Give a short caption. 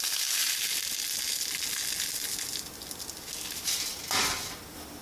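Burnt toast crushed in a hand.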